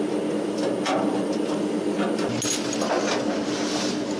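A few light metallic clicks and clinks from coaxial cable connectors being handled and fitted, three of them, about one, two and a half and three seconds in, over a faint steady hum.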